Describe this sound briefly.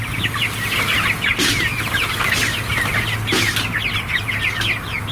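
A flock of five-week-old chicks peeping continuously, many short falling peeps overlapping.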